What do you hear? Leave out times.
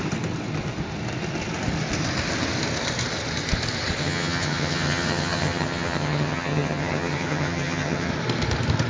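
Electric model train, a steam-style locomotive pulling hopper cars, running on its track.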